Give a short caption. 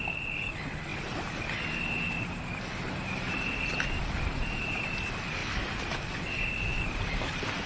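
Night-time outdoor ambience.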